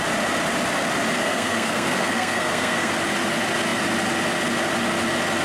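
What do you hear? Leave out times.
Seven-brush roll-over car washing machine running: a steady, loud mechanical roar with a constant high whine on top.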